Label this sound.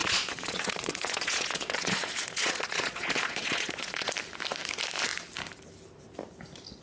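paper wrapping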